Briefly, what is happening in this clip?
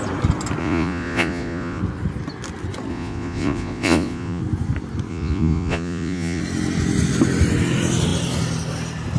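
Riding noise from a bicycle on asphalt, picked up by a handlebar-mounted camera: a low, uneven rumble with small rattles and clicks.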